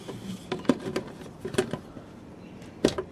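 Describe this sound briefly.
Long plastic funnel knocking and scraping against parts as it is worked down into a car's engine bay: a run of sharp clicks and knocks.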